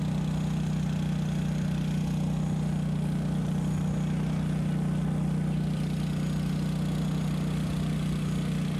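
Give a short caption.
Six-rotor crop-spraying drone flying close by, its propellers making a loud, steady hum with a low buzzing tone.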